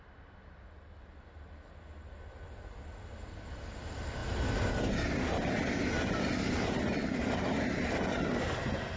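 Z 26500 (TER 2N NG) double-deck electric multiple unit approaching and passing at speed without stopping. It grows steadily louder over about five seconds, then makes a loud rush of wheels on rail with a run of knocks as the carriages go by, easing off near the end.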